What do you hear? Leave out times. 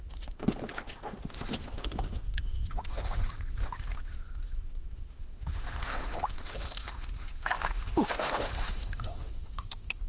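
Shallow water splashing and trickling in irregular bursts, with a steady low rumble underneath.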